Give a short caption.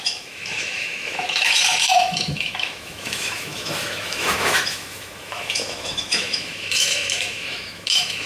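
Close-miked eating and drinking.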